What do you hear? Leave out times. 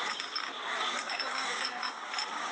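Busy street ambience: many voices chattering among motor traffic.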